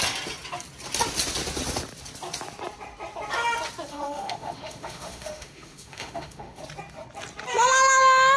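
Backyard chickens clucking, with a few short calls spread through, and a rustling noise in the first two seconds. A louder, held call comes at the very end.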